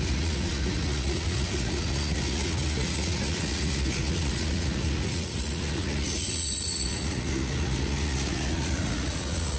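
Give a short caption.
Freight train tank cars and covered hopper cars rolling past close by, a loud, steady rumble and rattle of steel wheels on rail.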